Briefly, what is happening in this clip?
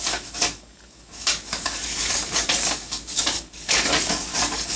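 Handling noises: paper rustling and small objects being moved and tapped on a wooden workbench, in scattered clicks and short rustles.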